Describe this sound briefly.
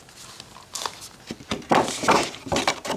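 Paper and cardboard packaging of an Apple Watch Ultra box being opened by hand.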